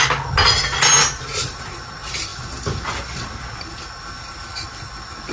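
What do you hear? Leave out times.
A few clinks and knocks of kitchen utensils against a metal frying pan.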